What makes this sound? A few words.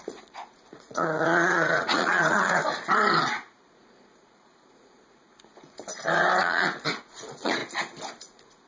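dog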